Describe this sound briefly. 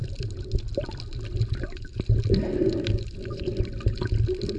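Muffled underwater water noise around a submerged camera: sloshing and bubbling over steady low noise, with scattered faint clicks.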